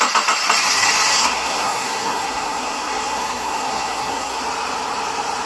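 Rebuilt Subaru EJ25D 2.5-litre flat-four cranking on the starter for about a second, catching, then idling steadily on its first fuelled start after the rebuild. It runs rough, as if on only two cylinders.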